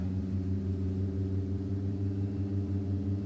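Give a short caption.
DHC-6 Twin Otter's PT6A turboprop engines and propellers droning steadily, heard inside the cabin on final approach.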